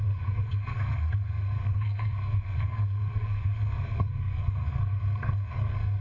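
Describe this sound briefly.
1994 Ford Bronco's engine and exhaust running steadily at low speed, heard from beneath the chassis as a loud, even deep drone, with a few faint knocks now and then.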